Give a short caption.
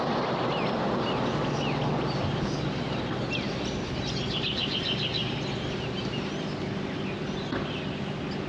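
Outdoor ambience with birds chirping over a steady low hum.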